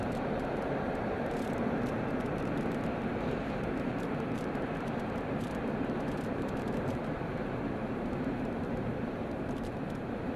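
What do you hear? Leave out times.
Steady road and engine noise of a moving car, heard from inside the cabin.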